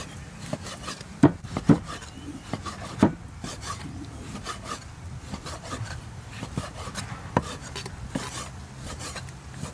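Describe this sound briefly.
Steel cleaver cutting raw tripe on a wooden chopping board: continuous scraping and rubbing of the blade through the meat, with irregular sharp knocks as it strikes the board.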